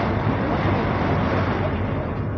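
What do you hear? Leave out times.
Steady outdoor rumble beside a parked motor coach, heavy with wind buffeting the microphone.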